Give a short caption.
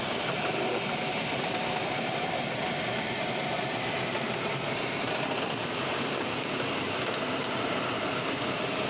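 Steady rush of airflow over a glider's canopy, heard inside the cockpit during final approach.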